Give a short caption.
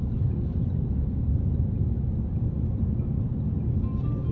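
Airbus A350-900 cabin noise on final approach: a steady low rumble of its Rolls-Royce Trent XWB engines and the airflow, heard from inside the cabin.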